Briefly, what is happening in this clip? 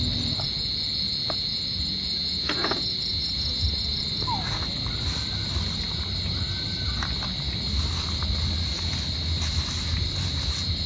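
Steady night chorus of crickets and other insects, one unbroken high trill, with a few short chirps and a few faint knocks over it.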